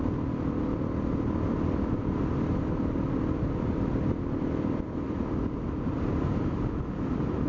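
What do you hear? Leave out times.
Honda dual-sport motorcycle's single-cylinder four-stroke engine running steadily at cruising speed, with rushing wind on the helmet-camera microphone.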